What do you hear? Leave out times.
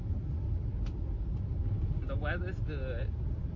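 Steady low rumble of a car heard from inside the cabin, with a voice coming in and out over it.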